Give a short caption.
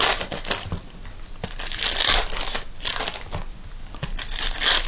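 Foil trading-card pack wrappers being torn open and crinkled in the hands, with the cards handled.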